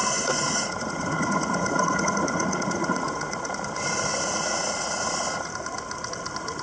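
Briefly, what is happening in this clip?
Scuba regulator breathing underwater.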